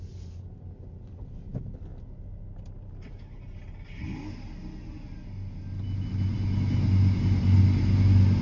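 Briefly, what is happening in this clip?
Straight-piped Mazda 3 four-cylinder exhaust, loud while driving, heard inside the cabin.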